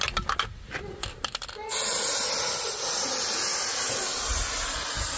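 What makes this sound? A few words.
spray can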